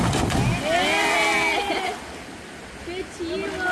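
A person plunging feet-first into a river pool: a sudden heavy splash right at the start, loudest about half a second in. Voices of onlookers call out with rising and falling pitch for about a second after it, followed by quieter talk.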